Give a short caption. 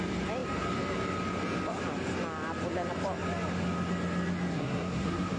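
A fire truck's engine running steadily and loudly, with a constant low drone, while people's voices come through now and then.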